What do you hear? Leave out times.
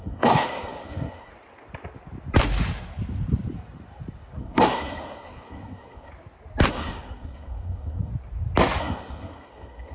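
Consumer fireworks going off.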